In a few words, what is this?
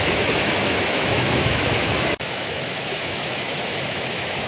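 stream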